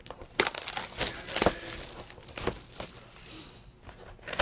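Crinkling and rustling of a trading-card pack's wrapper and the cards inside being handled, a string of sharp irregular crackles and clicks, with a louder knock near the end.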